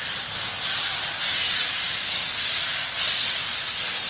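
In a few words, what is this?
steam locomotive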